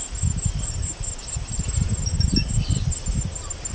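Insects trilling in a steady, high-pitched, finely pulsed buzz, over a faint irregular low rumble.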